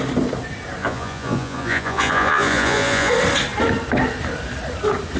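Chef's knife slicing an onion on a plastic cutting board: irregular taps of the blade hitting the board, about one every half second to a second, over a faint steady hiss.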